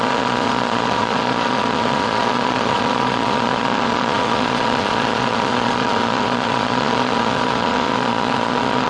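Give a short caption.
Steady engine noise at constant speed: a low hum and a high whine held at one pitch over a rushing noise, with no change in speed or load.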